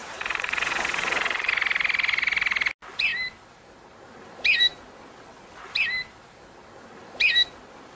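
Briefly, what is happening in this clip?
Nature ambience.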